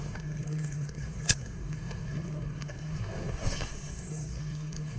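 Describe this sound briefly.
Steady low hum of a small motor.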